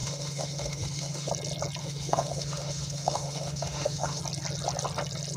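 Hot oil in a kadhai sizzling and crackling around a dollop of besan pakora batter just dropped in, with many small irregular pops over a steady hiss. A steady low hum runs underneath.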